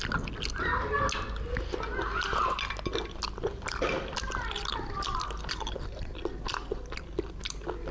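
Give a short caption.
Close-miked eating of sea snails ('abalone snails') in chilli broth: wet chewing, with many sharp, irregular mouth clicks and smacks as the snail meat is sucked out and eaten.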